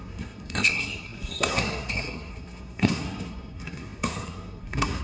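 Badminton rally: rackets hit the shuttlecock about once a second with sharp smacks that echo in the hall, and short high squeaks come from shoes on the court floor.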